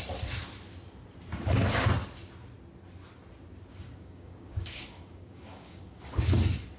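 A Boston terrier and a kitten wrestling on a towel over a tile floor: four short bursts of scuffling, rustling cloth and a light jangle, the loudest about one and a half seconds in.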